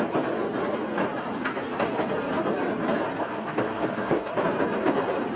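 Steady rain falling, a dense, irregular patter of drops.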